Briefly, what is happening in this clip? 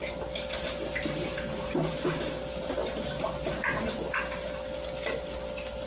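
A spoon clinking and scraping against a small cup in light, scattered taps over a steady faint hum.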